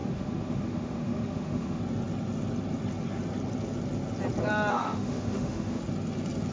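Gyoza sizzling in a frying pan in freshly added sesame oil, after their steaming water has been poured off: the crisping stage of pan-fried dumplings. A steady frying sound with no break.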